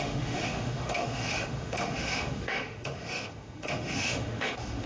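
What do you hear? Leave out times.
Metal spatula scraping and tapping on a hot iron tawa as chicken in masala is worked on the griddle.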